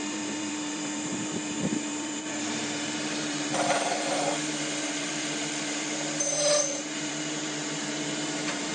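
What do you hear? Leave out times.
Metal lathe running with a steady hum as its spindle turns a long steel shaft, with a few brief knocks and clatters.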